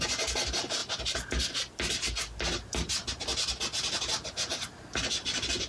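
Soft pastel scratching and rubbing across pastel paper in quick, repeated short strokes, with a brief pause about four and a half seconds in.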